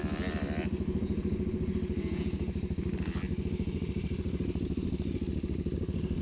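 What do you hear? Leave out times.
Yamaha Grizzly 700 quad's single-cylinder four-stroke engine running under way, heard from on the machine.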